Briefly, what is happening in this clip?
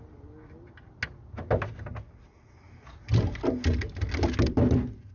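Irregular knocks, clicks and rattles of a metal RV automatic transfer switch box being handled into place, with a few short runs of a cordless 12-volt impact driver driving its mounting screws.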